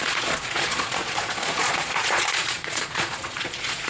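Plastic packaging crinkling as it is handled and opened by hand, an irregular run of crackles.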